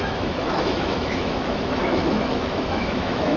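Interior running sound of a JR 115 series 1000-subseries electric train, recorded in motor car KuMoHa 115-1005: wheel-on-rail rumble under a steady hum, with the wheels clicking over a rail joint about a second in.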